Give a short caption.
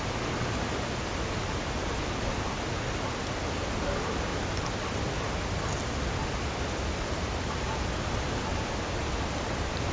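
Great green bush-crickets (Tettigonia viridissima) stridulating.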